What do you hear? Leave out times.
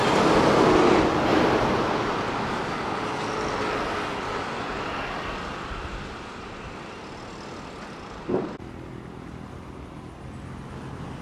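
Road traffic passing close.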